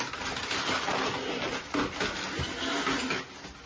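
Plastic cling film being pulled off its roll and handled, giving an irregular crinkling rustle with a couple of sharp clicks in the middle.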